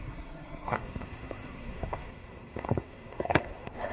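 Water sloshing against an action camera's waterproof housing as it goes below the surface, heard muffled through the housing, with scattered short pops and knocks, the loudest a little past three seconds in.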